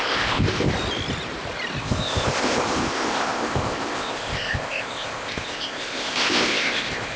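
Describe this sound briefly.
Small surf breaking and washing up the beach.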